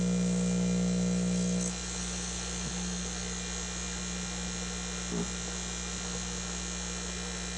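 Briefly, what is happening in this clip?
High-output air pump running with a steady electric hum. It hangs by its rubber feet and has a silicone hose in its intake to damp vibration.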